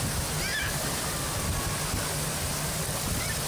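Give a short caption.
Steady rush of wave-pool waves washing through shallow water, with faint distant voices of bathers.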